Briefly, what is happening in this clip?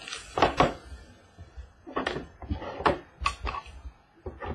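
A small cardboard trading-card box being handled and opened by hand on a table: irregular taps, knocks, scrapes and rustles.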